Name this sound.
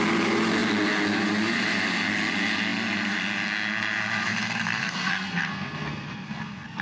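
dirt bike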